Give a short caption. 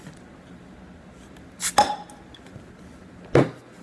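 Beer bottle cap being prised off with the edge of a plastic lotion bottle: a light click.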